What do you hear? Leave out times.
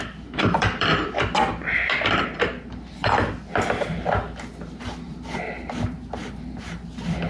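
Small metal clicks and scrapes from putting the bar nuts onto a Husqvarna chainsaw's side cover.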